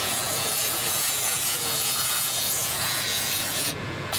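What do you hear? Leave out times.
Steam jet from a Scarpavapor No Limits shoe-cleaning steam gun hissing steadily as it is sprayed onto a shoe.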